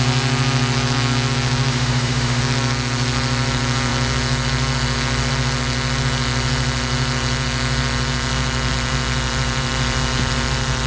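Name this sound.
drone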